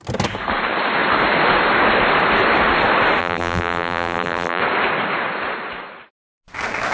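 A steady, even hiss with no clear source, fading out about five and a half seconds in. After a brief silence, applause-like clapping begins near the end.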